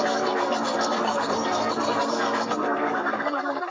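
Wet, bubbling gargle with a steady low hum held beneath it, stopping abruptly shortly before the end.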